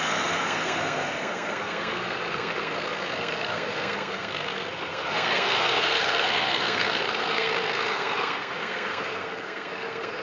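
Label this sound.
4x4 engine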